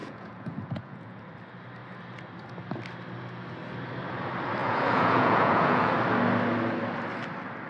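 A road vehicle passes by, its noise swelling to a peak about five and a half seconds in and then fading. Faint crackles and clicks of dry straw strips being handled and woven come through earlier.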